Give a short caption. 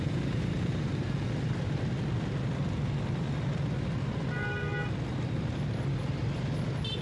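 Motorbike traffic: a steady low rumble of engines and road noise.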